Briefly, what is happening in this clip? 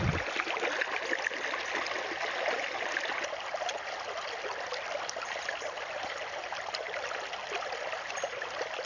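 Stream water flowing and trickling steadily.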